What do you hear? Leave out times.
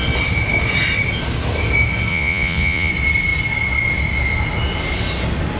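Double-stack intermodal freight train cars rolling past with a steady, loud rumble. Wheel flanges squeal in thin, sustained tones at several pitches that come and go.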